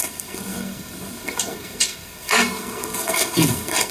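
Clear plastic packaging of a guitar capo being handled and pried open: a scattering of sharp plastic clicks and crackles, the loudest about two and a half seconds in.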